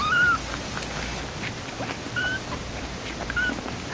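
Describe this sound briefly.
Young kittens mewing over and over.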